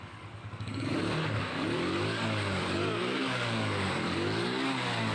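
Yamaha Mio Sporty scooter's single-cylinder engine being warmed up. It idles, then from about a second in it is revved again and again, its pitch rising and falling with each twist of the throttle.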